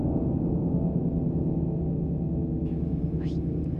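Dramatic background score holding a low sustained drone chord that slowly fades, with a short rising swish near the end.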